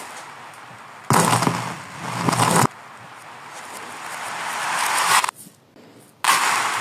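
Handfuls of small plastic beads clattering and scattering across a laminate floor, three times. Some clatters swell and then cut off abruptly, as reversed audio does.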